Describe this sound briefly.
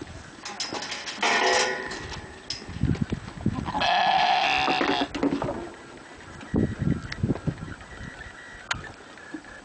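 Sheep bleating.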